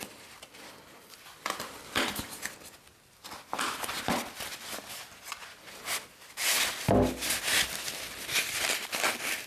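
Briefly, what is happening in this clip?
Toilet paper rustling and tearing as it is handled, the cardboard roll core torn apart, and paper drawn up through the hole of a wooden dispenser box. Irregular bursts of rustling and scraping, with a few sharp knocks of wood.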